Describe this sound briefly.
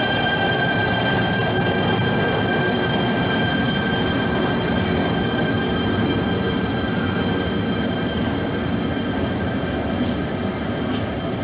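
Electric freight train of curtain-sided coil wagons rolling past at close range.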